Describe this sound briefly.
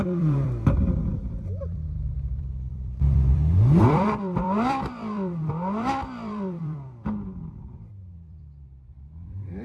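Ferrari 458's V8 idling and being revved by its driver, with no load on the engine.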